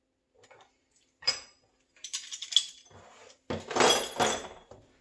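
Dishes and cutlery clattering and clinking as they are handled, in several separate bursts with a bright ringing note or two. The loudest clatter comes a little under four seconds in.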